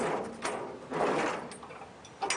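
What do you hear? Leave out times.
Steel shipping-container door hardware being unlocked and worked: keys and lock rattling and the locking-bar handles clanking and scraping.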